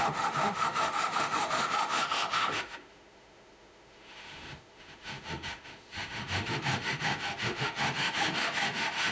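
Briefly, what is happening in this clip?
Japanese-style pull saw cutting a slot in a wooden rail clamped in a bench vise: rapid back-and-forth strokes in five bursts with short pauses between them.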